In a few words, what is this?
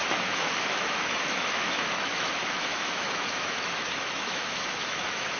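rain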